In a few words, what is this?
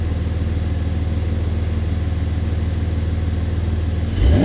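car engine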